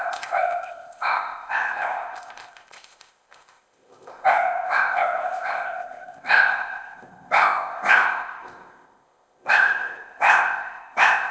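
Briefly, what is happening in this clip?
Puppies barking, high-pitched yapping barks in quick runs of several barks with short pauses between the runs.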